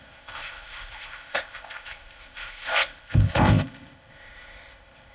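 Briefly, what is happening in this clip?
Handling noises from small parts and tools being worked by hand.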